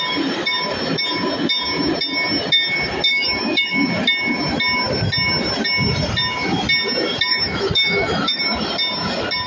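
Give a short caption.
Level-crossing bell ringing in rapid, even strokes while a freight train rumbles past over the crossing.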